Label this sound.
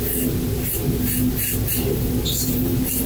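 razor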